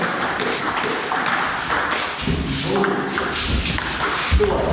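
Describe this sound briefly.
Table tennis ball being struck back and forth with bats and bouncing on the table in rallies, a quick run of sharp clicks.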